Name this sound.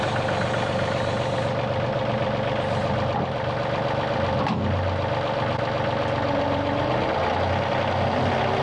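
tractor engine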